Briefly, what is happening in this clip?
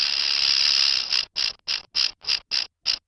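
Rattlesnake shaking its tail rattle: a few short rattles.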